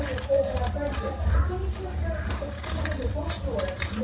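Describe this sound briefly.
Scissors cutting card paper.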